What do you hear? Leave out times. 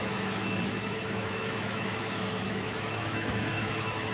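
Sebo X4 upright vacuum cleaner running steadily over carpet: an even rush of suction noise with a steady high whine and a low hum.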